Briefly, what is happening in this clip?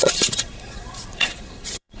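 Steel serving spoon clinking against a steel wok and plate as curry is dished out, a few scattered clinks and scrapes, with hens clucking now and then.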